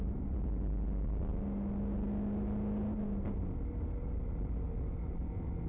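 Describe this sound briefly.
Mazda Spec Miata's four-cylinder engine running hard under load, heard from inside the car; very loud and steady.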